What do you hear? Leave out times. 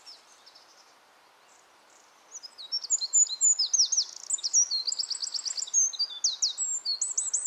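Eurasian wren singing at full volume.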